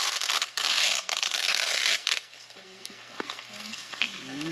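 Plastic food tray and its film crinkling and scraping as cold macaroni and cheese is spooned out into a frying pan. The loud rustle lasts about two and a half seconds, with a short break about half a second in, then it goes quieter.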